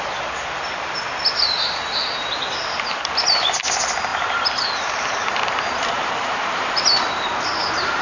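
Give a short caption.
Small birds chirping over and over in short, high calls, with a few quick buzzy trills, over a steady background rush that is the loudest sound.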